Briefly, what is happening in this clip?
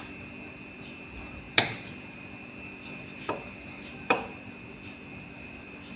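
Near-quiet room with a faint steady high whine, broken by a few sharp ticks of a pencil point tapping on paper over a wooden desk.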